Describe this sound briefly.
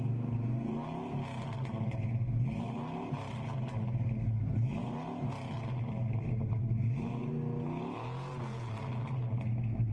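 For the first stretch, a car engine runs hard, its pitch climbing early on. After an abrupt cut, a Plymouth GTX's V8 is revved over and over, the note rising and falling with each blip of the throttle.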